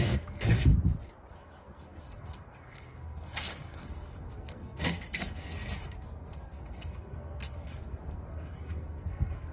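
Scattered small metallic clicks and taps as a brake pad retaining clip is worked into place on a front brake caliper, over a low steady rumble. A heavier thump comes about half a second in.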